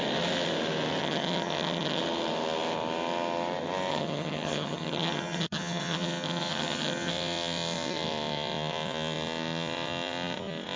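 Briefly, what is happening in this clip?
Small racing motorcycle engines revving hard, their pitch rising and falling as the underbone race bikes accelerate and pass.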